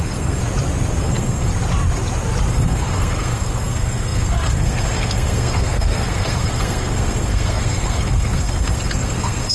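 Outdoor seaside ambience: a steady low rumble of wind on the microphone over sea water washing against rocks, with faint voices and a few light clicks.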